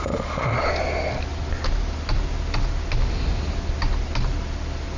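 Computer keyboard keys pressed as a run of about six separate sharp clicks: repeated Ctrl+Z undo keystrokes. A brief, louder sound comes just before them, at the start.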